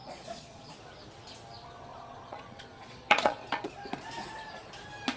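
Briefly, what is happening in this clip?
Chickens clucking in the background.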